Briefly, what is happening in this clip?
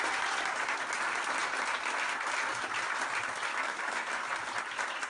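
Audience applause.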